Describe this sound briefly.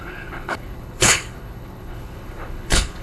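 Shots from a PP700W .22 PCP air rifle.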